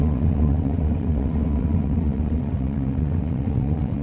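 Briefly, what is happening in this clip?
Cummins ISL9 diesel engine of a 2011 NABI 416.15 (40-SFW) transit bus with a ZF Ecolife six-speed automatic, heard from on board, running steadily with a loud low drone.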